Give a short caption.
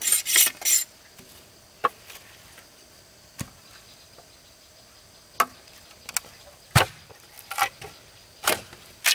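Bamboo and wood knocking and scraping under hand work: irregular runs of sharp taps and clicks, with a few louder knocks between them.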